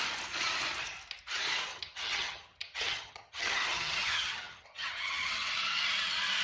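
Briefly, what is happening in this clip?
Small electric motors and gearboxes of radio-controlled construction models whirring, starting and stopping repeatedly in short runs.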